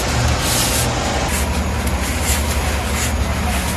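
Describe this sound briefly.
A large aluminium pot of water boiling hard on a burner: a steady low rumble.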